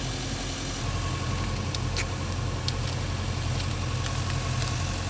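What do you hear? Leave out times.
Diesel engine of a JCB backhoe loader running steadily while its backhoe arm swings a slung load.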